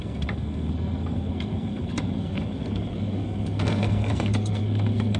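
Road noise inside a vehicle cabin driving on a snow-covered road: a steady low engine and tyre rumble, with scattered small clicks and rattles from the cabin.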